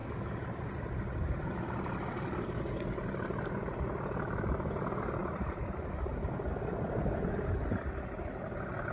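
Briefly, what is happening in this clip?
A diesel-hauled train of unpowered Class 365 electric units rumbling steadily along the rails as it moves away, slowing for a signal check, with the low drone of the Class 37 diesel locomotive at its head.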